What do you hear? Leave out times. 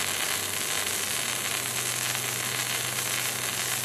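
Wire-feed (MIG) welding arc laying a butt weld on thick steel tube: a steady crackling sizzle. A faint low hum runs underneath and steps up and down in pitch now and then.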